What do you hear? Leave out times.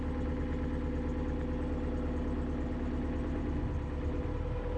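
Narrowboat's diesel engine running steadily at cruising speed, a low drone with a steady hum.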